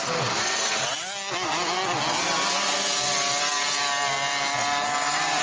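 Two-stroke 50cc mini motocross bike engine revving hard; about a second in the throttle drops off briefly and the pitch swoops back up, then the engine holds a steady high pitch.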